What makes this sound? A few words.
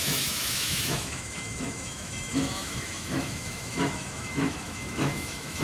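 steam locomotive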